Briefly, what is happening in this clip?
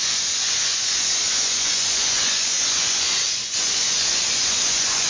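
Diesel steam cleaner's wand spraying steam with a loud, steady hiss.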